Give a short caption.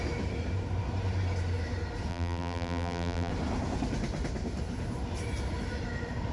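Autorack freight cars of a long train rolling past close by, a steady rumble of steel wheels on rail with clickety-clack.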